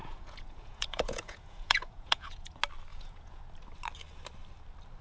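Metal ladle clinking and scraping against a cooking pot and a plastic food container as curry is served over rice: a scattered series of sharp clicks and knocks.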